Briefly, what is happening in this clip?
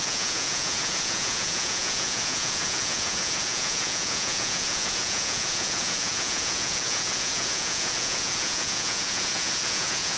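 Power loom running at speed.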